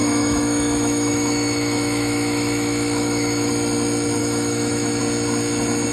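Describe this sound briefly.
CNC wood lathe running and cutting a long wooden rod: a steady machine whine of several held tones over the even noise of the cutter taking wood off the spinning blank.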